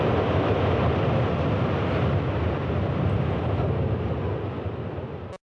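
A loud, steady rumble and hiss of outdoor noise that fades a little and cuts off abruptly near the end.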